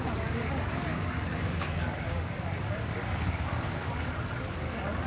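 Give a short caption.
Road traffic at a busy junction: motorcycle engines running close by with a steady low rumble and people talking in the background.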